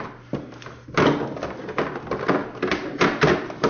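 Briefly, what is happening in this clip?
A power supply brick and its plastic wall-mount holder being handled and pulled out of a moulded packaging insert: a run of irregular knocks, clicks and scraping rustles.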